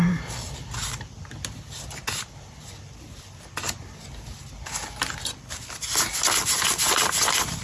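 Paper banknotes handled and flipped through by hand: soft crisp rustles and snaps of the bills, busiest in the last two seconds. A brief vocal sound is heard at the very start.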